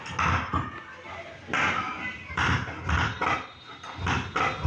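Steel tailoring scissors snipping through chikan fabric: a crisp snip every half second to a second, about nine in all. The tight chikan weave cuts with some difficulty.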